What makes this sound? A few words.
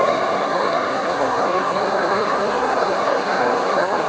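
gas torch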